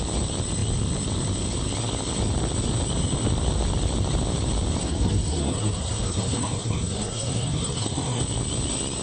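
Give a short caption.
Quadcopter's brushless motors and propellers buzzing steadily in flight, heard close up from a phone strapped to the frame. The faint tones in the buzz waver a little in pitch.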